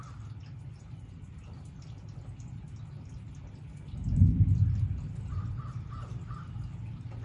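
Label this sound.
thunder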